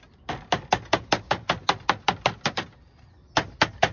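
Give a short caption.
A lead dresser beating code 4 lead sheet flashing against brickwork, dressing it flat to take out the corrugation.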